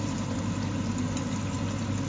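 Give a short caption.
Water being poured into a pan of chicken and tomato masala, over a steady low mechanical hum.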